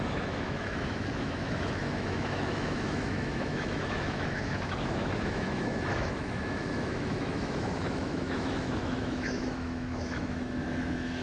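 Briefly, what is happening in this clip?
Can-Am ATV engine running while it is ridden along a dirt trail.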